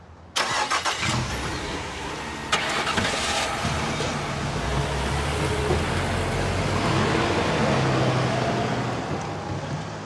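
A sudden thump, then a pickup truck's engine starts and the truck pulls away and drives past. The engine rises in pitch as it speeds up and fades near the end.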